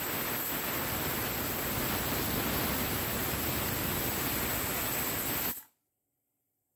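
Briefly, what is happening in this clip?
Aluminium Pigeon pressure cooker whistling.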